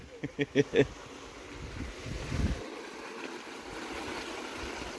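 A short laugh, then the steady splash of a garden hose jet pouring into the water collecting in a new rubber pond liner.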